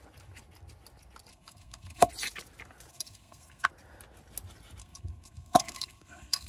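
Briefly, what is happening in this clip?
Ratchet, socket extension and spark plug wire boots clicking and clinking against the engine as the old spark plugs are taken out, with scattered sharp clicks and short stretches of rustling between.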